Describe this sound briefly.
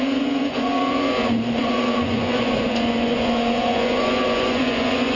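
Alfa Romeo 156 WTCC race car's engine running hard under racing load, heard from inside the stripped cabin. The engine note holds mostly level, with a few small steps.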